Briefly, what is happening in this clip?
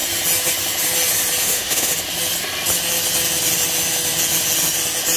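Steel tractor wheel disc being rubbed down by hand with an abrasive, in repeated scraping strokes, to prepare it for paint. A steady mechanical hum runs underneath.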